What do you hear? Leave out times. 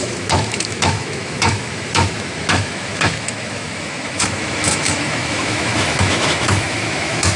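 Bamboo slats of a wooden rat trap clacking as it is handled.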